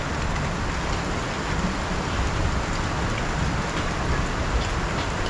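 Steady rain falling on roofs and ground, with scattered drop ticks and an irregular low rumble underneath.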